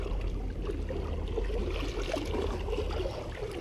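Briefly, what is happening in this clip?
Small waves lapping and splashing against shoreline rocks, over a steady low rumble.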